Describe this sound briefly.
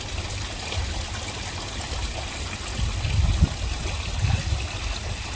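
Small rock waterfall trickling and splashing steadily into a koi pond, with irregular low rumbles underneath.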